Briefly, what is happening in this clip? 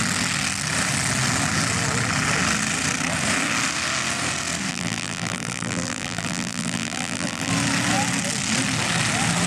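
Several demolition-derby cars' engines revving up and down amid a constant loud din, with occasional thuds of cars ramming each other.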